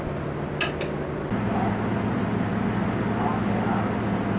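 Steady low background hum with faint, distant voices and a single sharp click about half a second in.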